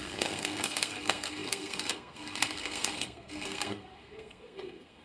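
Electric arc welding on an iron window grille: the arc crackles and sputters in two spells of about two seconds each, with a steady hum under the crackle and short pauses between welds.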